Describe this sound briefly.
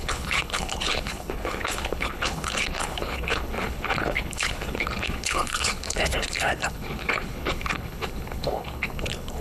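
Close-miked chewing and biting of McDonald's fast food, mostly French fries.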